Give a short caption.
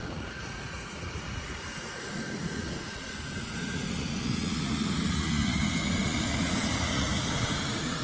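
Kingtech K-30TP model turboprop running on the ground in an RC plane, a steady turbine whine mixed with propeller noise.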